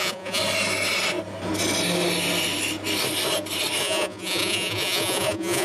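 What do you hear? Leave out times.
Wood lathe running with a steady hum while a hand-held turning tool cuts a spinning wooden spindle: a rough shaving, scraping sound that comes and goes with each pass of the tool.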